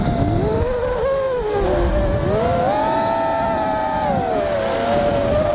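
FPV quadcopter's electric motors and propellers whining, the pitch rising and falling repeatedly as the throttle changes through dives and turns, over a low rumble of wind on the onboard microphone.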